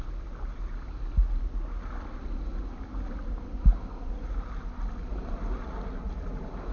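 Wind buffeting the microphone and water sloshing around a small boat, with two dull knocks, one under one and a half seconds in and another about three and a half seconds in.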